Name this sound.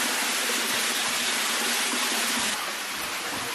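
hiss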